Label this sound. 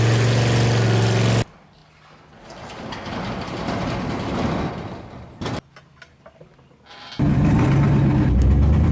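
pickup truck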